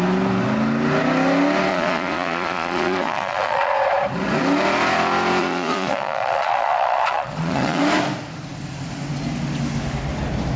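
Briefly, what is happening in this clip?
Old pickup truck's engine revving hard as it races down the track, rising in pitch several times.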